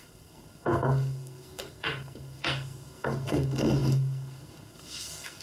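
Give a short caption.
Rusty hacksaw handle parts (metal ferrule, fittings and the wooden grip) knocked and set down on a wooden workbench.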